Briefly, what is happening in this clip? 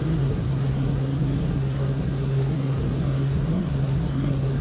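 Helicopter in flight: steady rotor and engine noise with a strong low drone, holding an even level throughout.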